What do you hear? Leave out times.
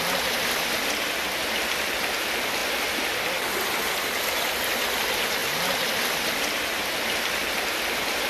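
Water of a mountain river and waterfall flowing in a steady, even rush.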